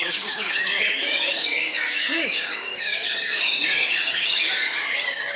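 A dense, continuous chorus of caged white-rumped shamas singing at once: many overlapping loud whistles, rapid trills and sweeping notes.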